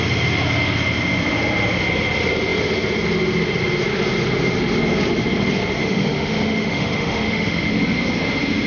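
B-17G Flying Fortress's four Wright R-1820 Cyclone radial engines droning steadily as the bomber passes low overhead and flies on.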